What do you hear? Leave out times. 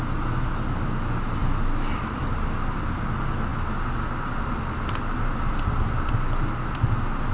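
Steady electrical hum and hiss of a desk recording setup, with a few faint, scattered clicks at the computer.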